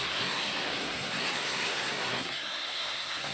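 Stanley miter saw cutting through an aluminium window-frame section, a loud steady cutting noise from the blade in the metal. About two-thirds of the way through the cut noise drops away and the blade runs on freely.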